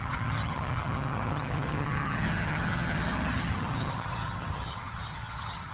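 Outdoor creekside ambience: scattered faint bird chirps over a low steady rumble that swells about two seconds in.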